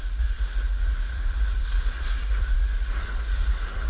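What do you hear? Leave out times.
Wind buffeting the microphone of a skier's camera during a downhill run: a steady low rumble, with the hiss and scrape of skis on snow swelling now and then.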